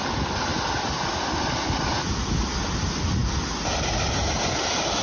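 Water fountain jets splashing down into the fountain's pool: a steady rushing hiss of falling water.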